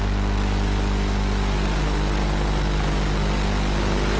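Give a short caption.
Quadcopter's electric motors and propellers running steadily in flight, a loud hum of several steady tones with a noisy haze over it, picked up by the camera riding on the quadcopter.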